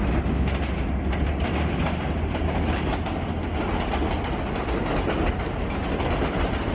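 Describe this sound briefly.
New York City subway train running on an elevated steel line.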